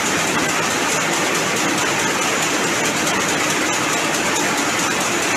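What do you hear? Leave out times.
High-speed rapier jacquard looms running: a loud, steady, fast mechanical clatter that does not let up.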